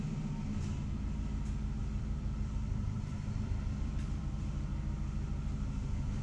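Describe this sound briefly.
Allis-Chalmers C50 forklift's engine running steadily, its rumble rising and falling now and then as the forklift is worked back and forth handling a pair of steel truck frame rails.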